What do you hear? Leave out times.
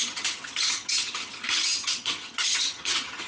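Shock-corded aluminium poles of a Helinox Chair One frame clinking and clattering as the frame is taken apart and folded up: a rapid string of light metallic clicks and rattles.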